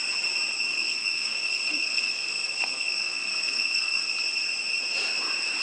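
Steady, high-pitched drone of insects calling without a break, with a few faint clicks near the end.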